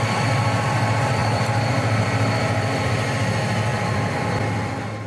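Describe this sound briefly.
A pair of Conrail diesel helper locomotives rumble past on the rear of an intermodal train.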